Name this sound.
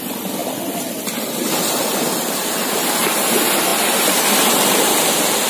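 surf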